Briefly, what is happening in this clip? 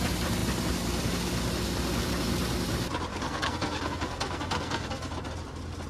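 Engine of farm machinery running steadily, with a high whine that comes and goes.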